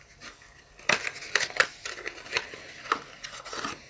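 Small cardboard product box being opened and handled by hand. From about a second in there is a quick, irregular run of sharp scrapes, rustles and taps.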